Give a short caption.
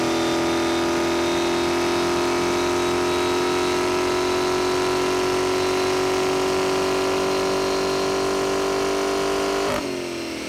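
Dodge Charger Widebody's V8 making a dyno pull on a roller dyno.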